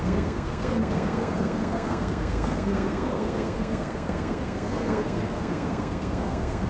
mannheim main station, pedestrian underpass
recorded june 28th, 2008, around 10 p. m.
project: "hasenbrot - a private sound diary"
Mannheim, Germany